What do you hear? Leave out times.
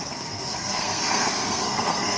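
Gas torch flame running with a steady roar and hiss as it heats molten metal in a graphite mold.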